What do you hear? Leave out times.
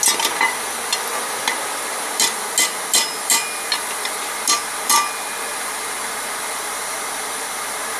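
Light hammer strikes and clinks of steel against the anvil while shaping a forged hook, coming in irregular runs.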